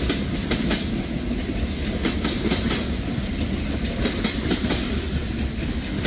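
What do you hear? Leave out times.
Cars of a mixed freight train rolling past at close range.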